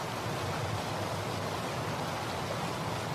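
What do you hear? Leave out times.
Steady rush of a shallow mountain river running over rocks.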